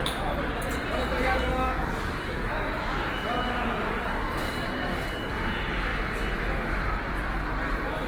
Shanghai Railway Station - At the exit of the train station
At the exit of the train station, Many people waiting to greet friends and family arrive at the station at the exit, the sound of message broadcasting station, Zoom H6+ Soundman OKM II